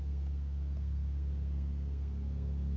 Sound effects > Vehicles
Distant Helicopter Passes By
Sound of distant helicopter passing by. Low drone with slight doppler effect.
ambulance, copter, flight, doppler, rotor, police, heli, flying, helicopter, chopper